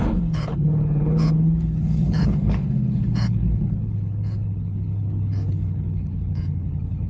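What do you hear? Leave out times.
Car engine heard from inside the cabin, idling and blipping at low speed.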